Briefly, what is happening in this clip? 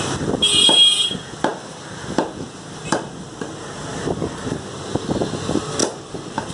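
Meat cleaver chopping mutton on a wooden chopping block.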